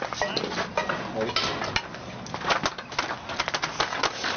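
Irregular light clicks and clatter close by, with faint voices in the background.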